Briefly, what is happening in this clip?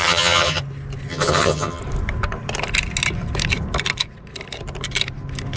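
Loose brass pistol cartridges clinking and rattling as they are picked out of ammo cans and loaded into a magazine, with many small metallic clicks.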